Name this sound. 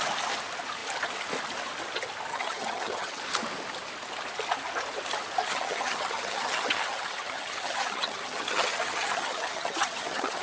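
water lapping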